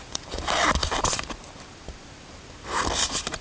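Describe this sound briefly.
Pokémon trading cards sliding against one another as they are flipped through one by one.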